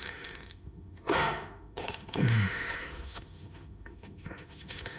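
Handling the contents of a trading-card box: one sharp knock about a second in, the loudest sound, then a short rustle of card stock and plastic wrap and faint shuffling of cardboard dividers.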